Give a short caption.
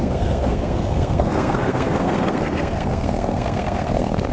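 Cruiser motorcycle engine running steadily while riding along at road speed, with heavy wind noise rushing over the microphone.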